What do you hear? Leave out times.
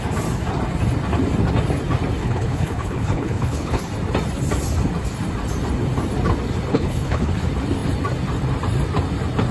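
A moving railway carriage's wheels running along the track, a steady loud rumble heard from an open carriage window.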